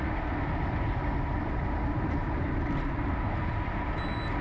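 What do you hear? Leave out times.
Wind rushing over the microphone, mixed with road-bike tyre and drivetrain noise at racing speed. It is a steady, unbroken noise with a steady whine running through it.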